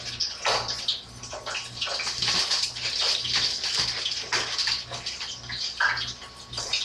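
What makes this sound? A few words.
plastic bag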